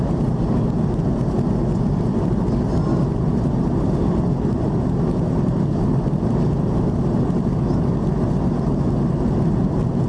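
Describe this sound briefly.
Cabin noise of an Airbus A330-300 in its climb: a steady, even drone of engines and airflow, deepest and strongest in the low range.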